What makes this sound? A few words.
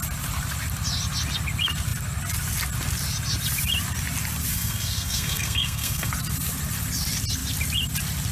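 bird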